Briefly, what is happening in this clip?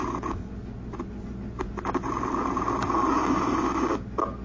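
Playback of motorcycle ride footage coming from a laptop's speakers, its road noise choppy and uneven.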